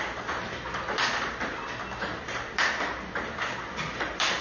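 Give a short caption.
Table tennis ball being driven off a rubber paddle and bouncing on the table, sharp clicks repeating.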